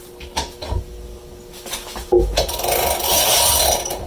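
Harbor Freight Icon 3/8-inch-drive ratchet clicking in short quick runs. About two and a half seconds in there is a sharp crack as the nut, torqued to 50 foot-pounds, breaks loose. A rapid stretch of ratcheting follows as the nut is turned off.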